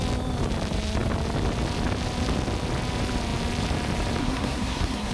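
DJI Phantom 2 quadcopter's electric motors and propellers humming steadily in flight, the pitch wavering slightly, with wind buffeting the onboard microphone.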